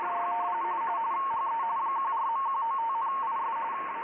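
RTTY (radioteletype) signal received on an HF radio in upper sideband: a two-tone warble near 1 kHz, flipping rapidly between two close pitches, over steady band hiss. It carries a typed text message, a warning transmitted onto the 14.195 MHz voice calling frequency.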